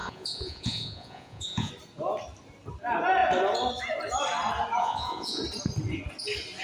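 A basketball bouncing on a concrete court in a live pickup game, several short bounces, mixed with the voices of players and spectators talking and calling out.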